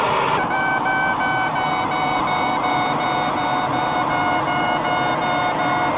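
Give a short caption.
Steady rushing airflow noise in a glider cockpit.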